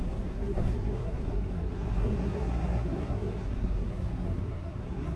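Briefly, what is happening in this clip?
1993 MAN NL 202 low-floor city bus driving.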